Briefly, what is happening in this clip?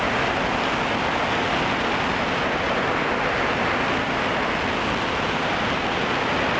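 Steady rush of wind and propeller noise picked up by a drone's onboard camera in flight, with a faint steady hum from the motors underneath.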